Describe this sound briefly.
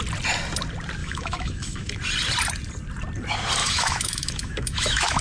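Fishing kayak moving through the water, with splashing and water washing against the hull.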